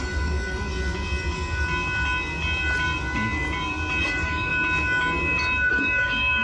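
Railroad grade-crossing warning bell ringing steadily while the crossing signals flash, over a low rumble.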